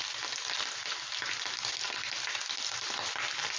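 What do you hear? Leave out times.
Chicken pieces sizzling and crackling steadily in hot oil in a frying pan, with more raw pieces going into the oil.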